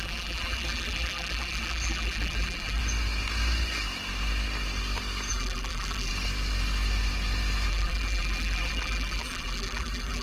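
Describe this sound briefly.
Trials motorcycle engine running at low revs on a gravel descent.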